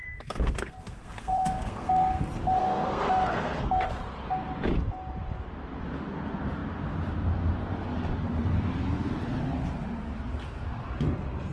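A car's door-open warning chime beeps about twice a second, some eight or nine times, as the driver's door stands open. The door is then shut with a single loud thump about five seconds in. A steady low rush of wind noise follows.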